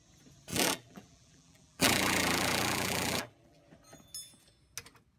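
A 3/8-inch air impact ratchet hammering in reverse on a mower deck spindle nut: a short burst about half a second in, then a longer burst of about a second and a half, followed by a few small clicks. The nut does not break loose.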